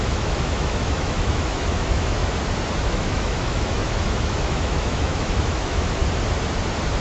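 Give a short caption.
Steady hiss with a low rumble beneath it, unchanging and with no separate sounds in it.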